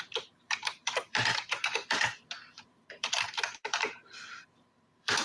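Typing on a computer keyboard: irregular runs of sharp key clicks with short pauses between them.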